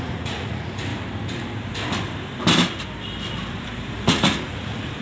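A few sharp knocks as dismantled Honda Supremo cylinder-head parts are handled, one near the middle and two in quick succession about a second and a half later, over a steady background hum.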